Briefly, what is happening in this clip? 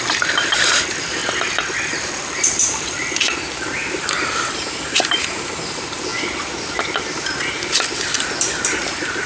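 A large kitchen knife chopping on a thick round wooden chopping block as cabbage and cucumbers are sliced.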